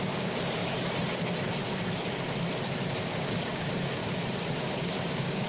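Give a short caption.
Water gushing from the open end of a PVC pipe and splashing onto the ground below, a steady, unbroken rush.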